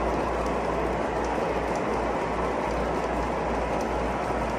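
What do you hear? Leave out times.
O gauge model freight cars rolling past on three-rail track: a steady rumbling clatter of metal wheels on the rails, with faint light ticks from the rail joints.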